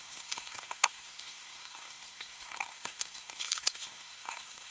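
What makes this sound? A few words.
pen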